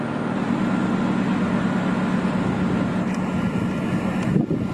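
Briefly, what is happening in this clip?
Electric locomotive FS E.656 standing with its machinery running: a steady low hum with a thin, steady high whine above it.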